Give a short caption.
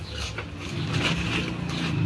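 A few sharp metal clicks and rattles as the handle and latch of a locked metal louvered door are tried.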